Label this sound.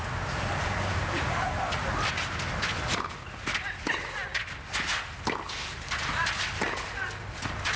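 tennis ball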